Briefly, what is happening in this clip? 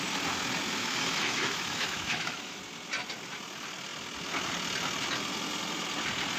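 Diesel engine of a Mahindra EarthMaster VX backhoe loader running close by.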